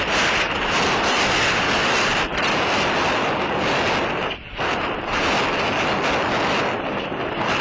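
Wind buffeting the microphone: a loud, steady rushing noise that drowns out everything else, with a brief lull about four seconds in.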